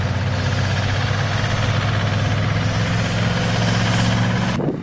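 Diesel V8 engine of a Humvee carrying an Avenger air defense system, running steadily as the truck drives across sand. It cuts off suddenly near the end.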